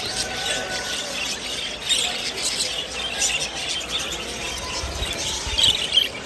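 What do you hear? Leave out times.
A flock of caged budgerigars chattering and chirping together, many short squawky calls overlapping, over a constant background murmur of voices.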